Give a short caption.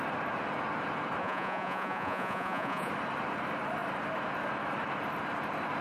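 Steady railway-station ambience: indistinct chatter of many voices mixed with a constant hum of distant traffic, with no clear words and no distinct events.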